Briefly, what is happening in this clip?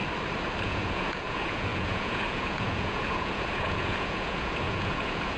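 Fast river water rushing steadily over rocks.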